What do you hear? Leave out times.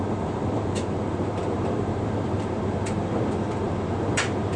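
Hoover Link X Care condenser tumble dryer running: a steady motor and fan hum with occasional light clicks.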